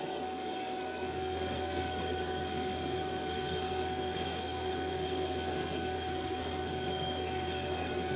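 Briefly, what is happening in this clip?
Fieldpiece VP85 two-stage rotary-vane vacuum pump running steadily while pulling a recovery tank down to a deep vacuum of about 200 microns.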